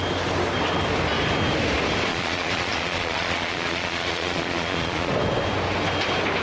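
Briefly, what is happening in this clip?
Heavy excavator's diesel engine running steadily under load, with a high-pitched beeping warning alarm that repeats in stretches, and scattered clatter of demolition debris.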